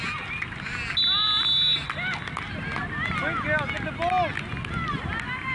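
Referee's whistle blown once in a short, steady blast about a second in, the loudest sound here, over players' voices shouting and calling across the pitch.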